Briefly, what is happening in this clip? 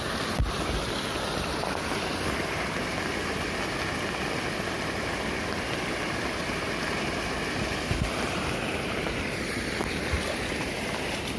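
Steady rain falling on a pond, an even hiss of drops on the water, broken by a few sharp knocks.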